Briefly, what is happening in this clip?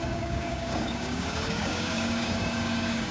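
Small dump truck's diesel engine running under load as the hydraulic hoist tips the bed to dump soil. Its pitch rises, holds and falls again.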